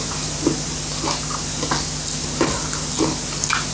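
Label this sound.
chewing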